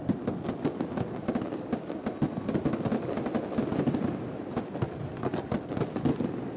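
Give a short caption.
Fireworks display going off in rapid succession: dense volleys of bangs and crackling bursts.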